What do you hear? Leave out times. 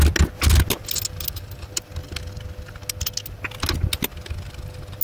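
Steel hand tools clinking and clicking against a car's rear brake drum and hub nut, with a socket wrench working on the nut.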